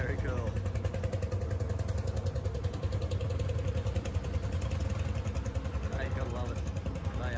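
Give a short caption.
A steady low engine rumble, like a car idling close by, with people talking now and then in the background.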